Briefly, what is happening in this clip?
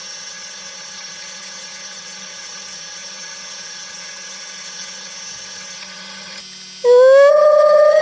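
Two long, clear howls.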